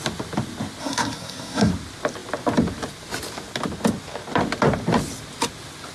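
Plastic door trim panel of a Honda Element knocking and rattling against the door as it is tugged upward: a string of irregular thumps and clicks. The panel won't lift free because the inside door handle still holds it.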